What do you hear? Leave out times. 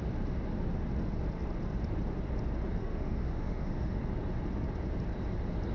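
Running noise of a 500 series Shinkansen at speed, heard inside the passenger cabin: a loud, steady rumble and rush of wheels on rail and air. It sounds hollow and boomy in a tunnel.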